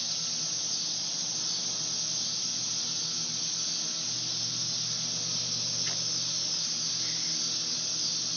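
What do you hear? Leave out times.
Steady high-pitched chorus of insects, with a couple of faint clicks.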